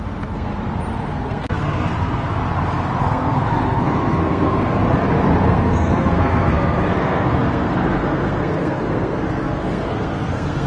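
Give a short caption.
Road traffic noise.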